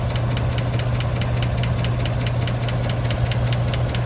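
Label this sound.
car engine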